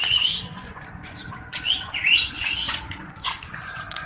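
A bird chirping: a few short chirps at the start and a quick run of falling chirps around two seconds in, with scattered light clicks.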